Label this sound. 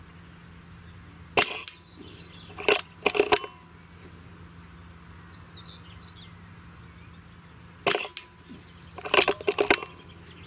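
air rifle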